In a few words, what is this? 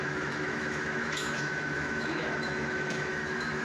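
noodle machine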